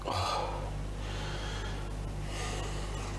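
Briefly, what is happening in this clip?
Hands working inside an opened oscilloscope chassis.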